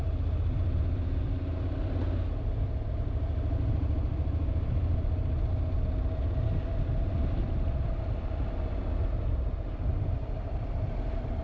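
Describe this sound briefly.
Honda NC750X motorcycle's parallel-twin engine running steadily, with a strong low rumble and an even pitch throughout.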